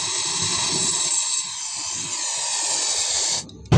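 Brazing torch flame hissing steadily while it seals the pinched-off copper charging tube of a refrigerator after its gas charge. The hiss cuts off suddenly about three and a half seconds in, followed by a sharp clack near the end.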